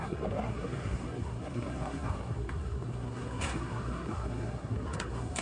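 Busy street-market din: overlapping crowd chatter over a steady low rumble. In the second half come a few sharp clicks of metal spatulas against the iron griddle.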